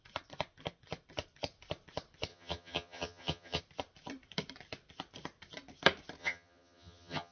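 A deck of oracle cards being hand-shuffled, with a fast, even patter of card slaps, several a second. The patter stops about six seconds in, and one or two single card snaps follow as cards are drawn.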